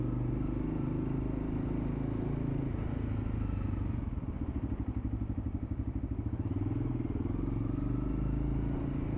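Motorcycle engine running while riding. About halfway through it drops to a slower, throbbing beat, then picks up again near the end.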